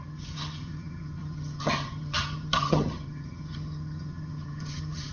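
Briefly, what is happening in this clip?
Oak cheese boards being handled on a worktop: a few sharp wooden knocks.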